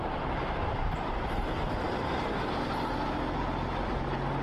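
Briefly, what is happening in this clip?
Fuel tanker truck with a tanker trailer driving past on a highway, a steady mix of diesel engine and tyre noise on the road.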